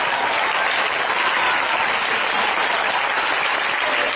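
Steady applause from the people around the court, with a few faint voices calling out near the start, as the players shake hands at the end of a badminton match.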